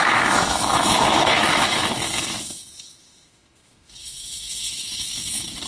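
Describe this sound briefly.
Can of expanding insulating spray foam dispensing through its straw nozzle.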